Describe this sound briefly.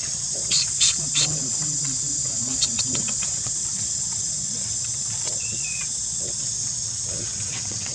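Steady high-pitched chorus of insects.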